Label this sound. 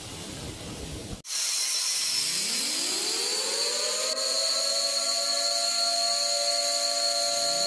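jet engine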